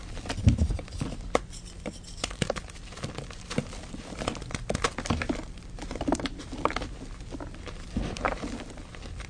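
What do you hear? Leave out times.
Dried heart-shaped blocks of Chalkness gym chalk, set from chalk and water, being crushed and crumbled: an irregular run of crisp crunches and crackles, with a few louder snaps.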